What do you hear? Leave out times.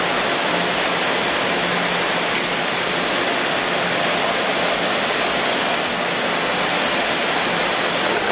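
Steady rushing noise of server-room cooling and rack-server fans.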